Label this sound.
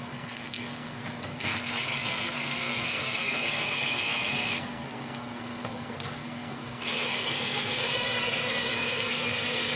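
power drill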